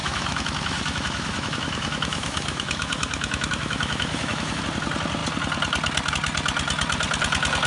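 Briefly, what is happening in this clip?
Kubota ZT155 single-cylinder diesel engine of a two-wheel walking tractor running with a fast, even firing beat as it hauls a loaded trailer through deep mud. It grows louder a few times.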